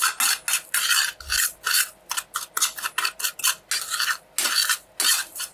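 A dry spice rub of brown sugar, paprika, salt and black pepper being stirred together in a bowl: a utensil scraping round the bowl in quick, even strokes, about three or four a second.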